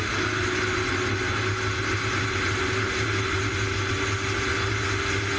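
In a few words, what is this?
motorcycle engine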